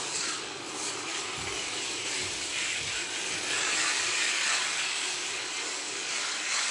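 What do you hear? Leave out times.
High-pressure water jet hissing as it sprays down poultry pan feeders and water lines. The hiss swells and fades as the spray is swept across them, dipping briefly a few times.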